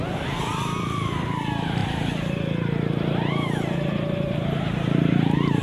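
Brushless motors and folding propellers of an FPV quadcopter (iFlight Xing-E 2207 motors), heard from its onboard camera. The whine rises and falls with the throttle, with sharp swoops up and back about three and a half seconds in and again near six seconds, over a steady low rush of prop wash and wind.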